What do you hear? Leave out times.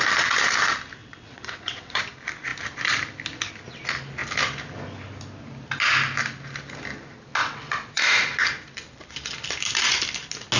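Surprise-egg and candy packaging being unwrapped by hand: repeated bursts of foil and plastic wrapper crinkling.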